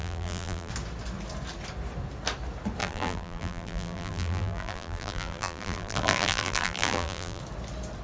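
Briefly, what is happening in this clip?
Small milk cartons and packets being handled and set down in a cardboard box: light scattered taps, knocks and rustles.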